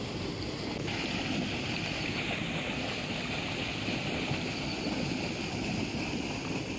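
Wind buffeting the microphone outdoors with a steady rumble, joined about a second in by a steady high hiss such as an insect chorus.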